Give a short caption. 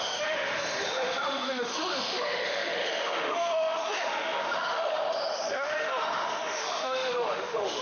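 A basketball bouncing on a gym floor during play, with players' indistinct shouting and chatter throughout. Everything echoes in a large hall.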